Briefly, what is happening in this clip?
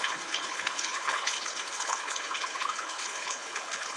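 Underwater ambience: a steady crackle of many tiny clicks with a few sharper ticks.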